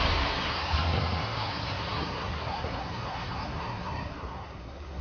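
Rumble of a reinforced-concrete high-rise collapsing in an explosive implosion, dying away as the debris settles. In the middle, a faint alarm-like tone repeats about three times a second for a couple of seconds.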